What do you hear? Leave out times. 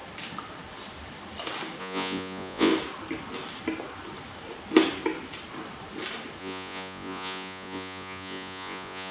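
Fried chicken wing being torn apart by hand and eaten.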